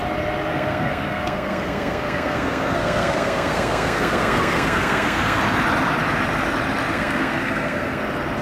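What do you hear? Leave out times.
Fertagus series 3500 double-deck electric multiple unit arriving at a station platform: a steady rumble of wheels and traction equipment that grows louder as it comes in.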